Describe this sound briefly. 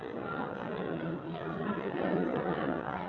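Indistinct chatter of several voices overlapping in a large room, with no one voice standing out.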